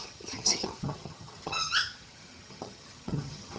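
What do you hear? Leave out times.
Cairn terrier playing on a rug and hardwood floor.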